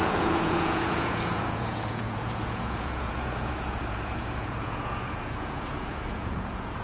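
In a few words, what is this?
vehicle engine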